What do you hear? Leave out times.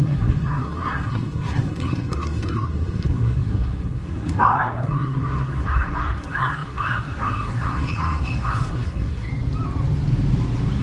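Shih Tzu puppies, about three weeks old, whining and squeaking in many short high cries while being hand-fed, over a steady low hum.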